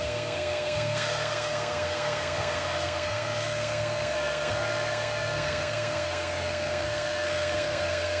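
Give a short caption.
A motor running steadily, with a constant hum and an even rushing noise.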